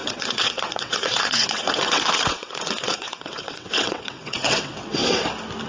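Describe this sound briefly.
Plastic wrapper of a Donruss baseball card pack crinkling as it is handled and torn open.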